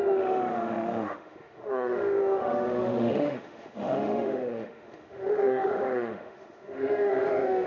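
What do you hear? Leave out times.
Two grizzly bears roaring at each other in a fight.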